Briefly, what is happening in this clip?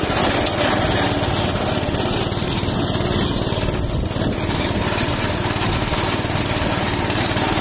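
Small walk-behind rice reaper's engine running steadily under load as the machine cuts and lays down rice stalks.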